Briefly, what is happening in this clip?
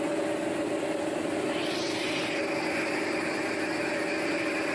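Peanut drum washing machine running: a steady motor hum with the hiss of water spraying from its nozzles onto peanuts in the rotating perforated drum.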